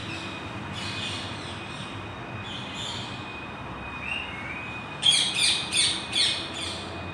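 Parrot calls: a few faint, scratchy calls in the first half, then a quick run of five loud, harsh screeches about two thirds of the way in.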